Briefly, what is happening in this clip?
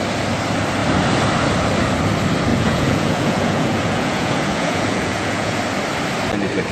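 Sea surf breaking and washing onto a sandy beach: a steady, even wash of noise.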